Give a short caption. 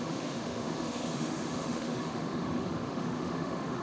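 Carpet-washing equipment running steadily, a continuous machine noise with water spraying across a soaked rug.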